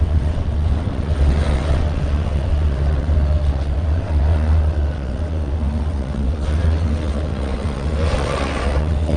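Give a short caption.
Norfolk Southern diesel locomotive easing slowly past at close range.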